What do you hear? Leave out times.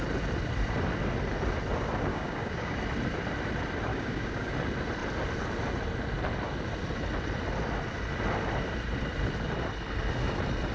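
Honda CRF motorcycle being ridden at a steady pace, its engine running under heavy wind rush on the microphone.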